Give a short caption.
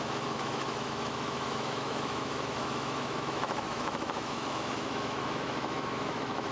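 Steady drone of a light helicopter's engine and rotors in flight, heard from inside the cabin.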